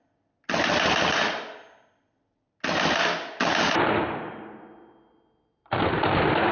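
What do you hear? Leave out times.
WE-Tech XM177 gas blowback airsoft rifle. First comes a string of sharp clicks and snaps.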